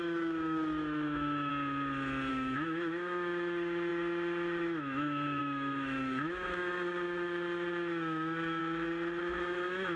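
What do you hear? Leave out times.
Small 115 cc single-cylinder racing motorcycle engine heard onboard at racing speed.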